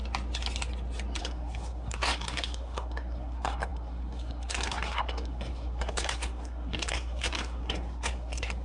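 Irregular small clicks and crinkles of a thick plastic piping bag being pinched and twisted in gloved hands, over a low steady hum.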